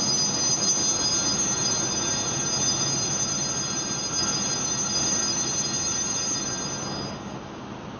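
Altar bells ringing for the elevation of the host, a shimmer of many high, steady ringing tones that starts suddenly and cuts off near the end.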